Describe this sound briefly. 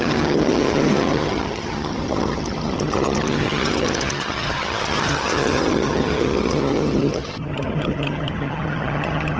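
Small waves breaking and washing up a sandy shore, with wind buffeting the microphone.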